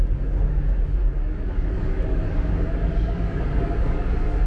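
Millennium Underground metro train running, a steady low rumble of wheels on rail with a faint steady motor whine.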